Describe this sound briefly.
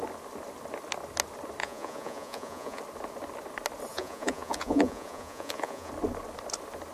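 Water lapping and gurgling against a fishing kayak's hull, with irregular sharp ticks and small knocks throughout.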